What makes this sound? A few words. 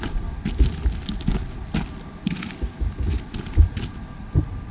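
thumps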